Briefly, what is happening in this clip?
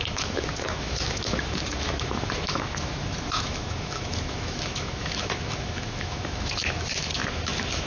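A Pomsky puppy chewing a crunchy piece of pork: irregular sharp crunches and clicks of teeth, coming in bunches with short pauses between.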